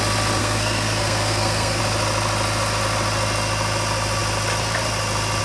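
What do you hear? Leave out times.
Diesel engines of a Mahindra 475 DI tractor and a JCB 3DX backhoe loader running steadily at idle.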